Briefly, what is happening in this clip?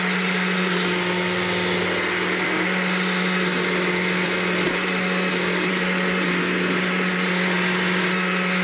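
Stihl chainsaw running steadily at one pitch as it lightly strips the bark from a small log being carved into an owl.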